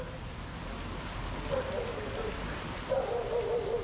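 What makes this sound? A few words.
dog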